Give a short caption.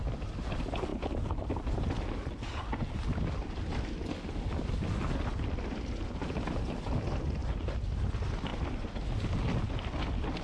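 Mountain bike descending a dirt singletrack, heard as wind buffeting the microphone over a steady low rumble, with frequent small knocks and clatter from the bike over the rough trail.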